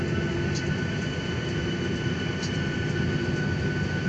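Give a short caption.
Jet airliner heard from inside the cabin while taxiing: a steady engine hum and low rumble with a constant whine.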